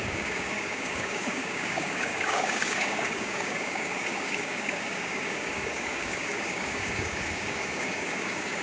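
Shallow river running steadily over rocks.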